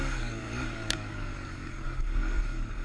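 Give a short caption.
ATV engine running and revving up and down over and over as the throttle opens and closes, with a few sharp knocks and clatter from the machine bouncing over rough ground.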